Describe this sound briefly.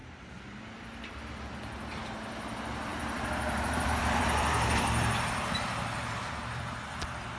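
Box-style ambulance driving past.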